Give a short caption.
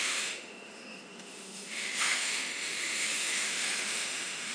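Sliding mosquito-net screen pushed back and forth along its track.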